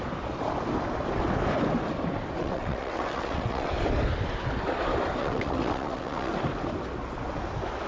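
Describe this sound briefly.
Sea waves washing, with wind gusting on the microphone.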